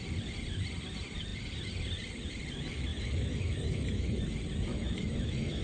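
Insects chirring steadily, a high-pitched pulsing trill, over a low rumble.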